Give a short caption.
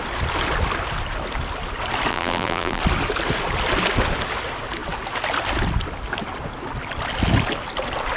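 Wind buffeting the microphone and water sloshing on a small boat at sea, swelling and fading in gusts.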